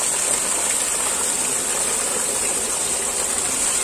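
Steady rushing of water spilling over the stone lip of a small brick tank and running down the brick wall in thin streams.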